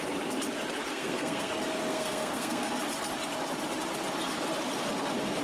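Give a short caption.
Miniature railway train running, heard from on board the carriage: a steady rumble and clatter of wheels on the rails, with a faint thin whine now and then.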